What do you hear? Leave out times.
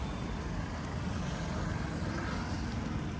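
Batter-coated green chillies deep-frying in a large iron kadai of oil, a steady bubbling sizzle, mixed with street traffic noise.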